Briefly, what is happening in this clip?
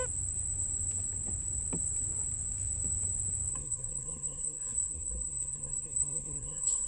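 Night insects chirring as a steady, high-pitched chorus over a low rumble.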